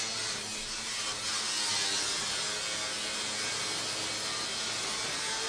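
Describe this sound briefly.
Electric power saw cutting through sheet-metal barn siding: a steady motor buzz with a harsh cutting noise.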